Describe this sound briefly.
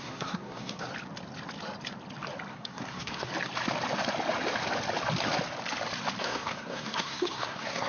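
A dog swimming and wading in shallow pond water.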